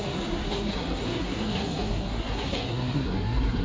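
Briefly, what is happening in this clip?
New York City subway train running along a station platform, a loud, steady rumble of steel wheels on rail.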